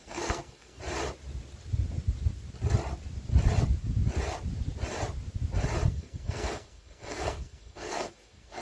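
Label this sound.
corn grater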